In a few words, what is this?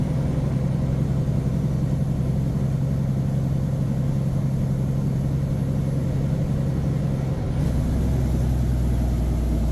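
truck engine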